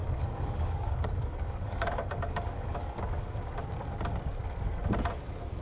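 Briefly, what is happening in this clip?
Bicycle riding over stone pavers, heard from a mount on the bike: a steady low rumble of wind and rolling on the microphone, with frequent light clicks and rattles.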